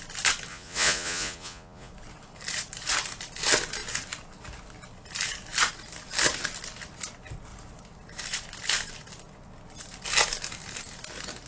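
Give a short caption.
Foil wrappers of trading card packs being torn open and crinkled by hand, one after another, in a steady string of short ripping and crackling sounds.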